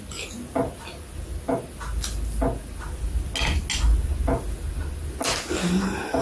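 A metal spoon clinks and scrapes against china plates and bowls in a few sharp, irregular clicks while rice and salad are scooped up. Quieter chewing and eating sounds come in between.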